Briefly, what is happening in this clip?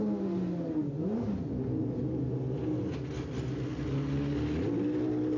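Dallara GP3 race cars' V6 engines being revved.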